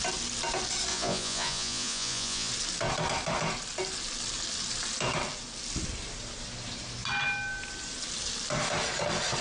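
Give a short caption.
Extra-jumbo shrimp sizzling in garlic, oil and butter in a skillet while metal tongs turn them.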